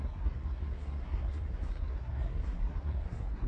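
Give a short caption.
Pacific National NR-class diesel-electric locomotive hauling a freight train at slow speed.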